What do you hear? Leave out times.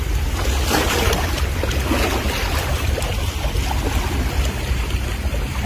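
Sea water washing against a rocky shore, swelling a few times, with a steady low rumble of wind on the microphone.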